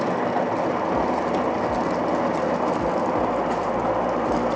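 Built-in grinder of a BEEM Espresso-Grind-Profession espresso machine grinding a single dose of espresso beans into the portafilter. It starts suddenly at the press of the double-shot button and keeps up a steady grinding noise.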